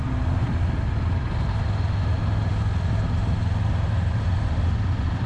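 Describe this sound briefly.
Honda 400X motorcycle's parallel-twin engine running at a steady low pitch, with no revving.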